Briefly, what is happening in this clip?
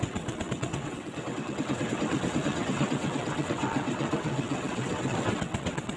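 Engine of a portable concrete mixer with lift hoist running steadily, with a fast even beat, as it drives the winch that hauls a bucket of wet concrete up the hoist tower.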